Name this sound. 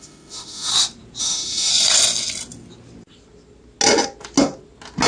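electric kettle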